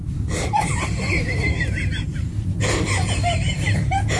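Stifled, high-pitched giggling and faint voices, with a few brief rustles and a steady low hum underneath.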